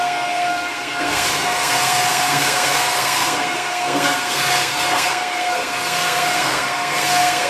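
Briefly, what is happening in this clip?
Vacuum cleaner running steadily with a constant high whine.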